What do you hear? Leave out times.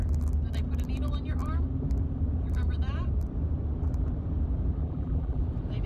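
Steady road and engine rumble inside a moving car's cabin.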